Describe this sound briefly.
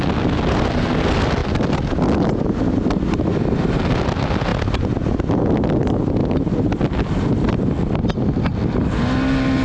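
Honda CRF450RL's single-cylinder four-stroke engine running hard at speed, with heavy wind noise on the microphone.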